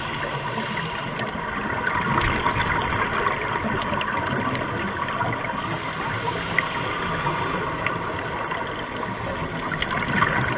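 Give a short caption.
Underwater sound of a scuba dive.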